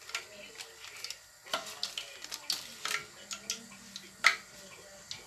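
Hot oil crackling around donuts frying in a pan: irregular sharp pops and ticks, the loudest about four and a half seconds in.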